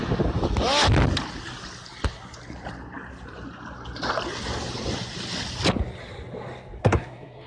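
Water splashing and rushing along the hull of a vehicle moving through water, over a steady low engine hum. The splashing is loudest about half a second in, and there are a few sharp knocks near the end.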